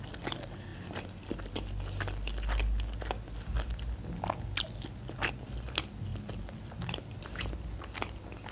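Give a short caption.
Close-miked chewing of a sushi roll: many small wet mouth clicks and soft crunches, spread unevenly through the chewing.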